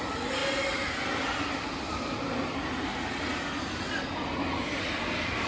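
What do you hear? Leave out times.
Steady din of a large pig barn.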